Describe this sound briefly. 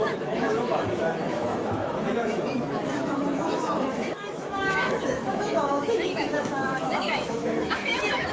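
Overlapping chatter of a group of teenage girls talking at once.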